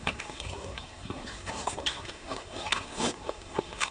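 Mouth-noise crunching and chewing of crispy deep-fried pork intestine (chicharon bulaklak), with irregular sharp crackles two or three times a second.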